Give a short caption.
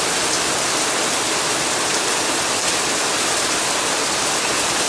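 Heavy rain falling steadily onto paving and wet surfaces, a dense even hiss.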